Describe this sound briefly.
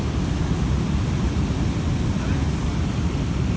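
Waterfall pouring into a rocky plunge pool: a steady, even rush of falling and churning water.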